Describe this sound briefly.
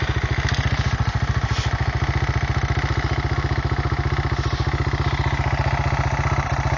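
Enduro motorcycle engine idling steadily close by, a fast even beat that neither revs up nor dies down.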